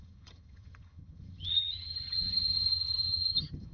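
A person whistling one loud, high note: it slides up briefly at the start, then holds steady for about two seconds, from about one and a half seconds in. A low rumble runs underneath.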